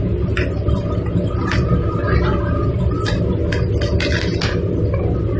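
Scissors snipping at packing tape and plastic wrap on a parcel: a few scattered short snips over a steady low background hum.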